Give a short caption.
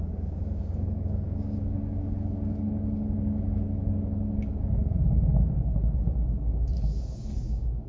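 2017 Corvette Grand Sport's 6.2-litre V8 heard from the open-top cabin while driving.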